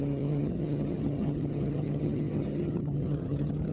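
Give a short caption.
Motocross bike engine close to the camera, revving hard and falling off again and again as the rider accelerates, shifts and backs off around the track.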